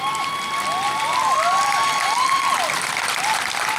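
Audience applause, a steady patter of many hands clapping. Whoops and cheers ride over it, one long held call and several rising-and-falling ones, mostly in the first couple of seconds.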